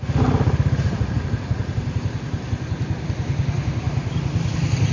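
Steady low rumble of road vehicles, engines running close by, with a restless, fluttering low end.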